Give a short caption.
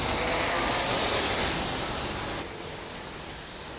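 Road traffic and wind noise heard from a moving e-bike.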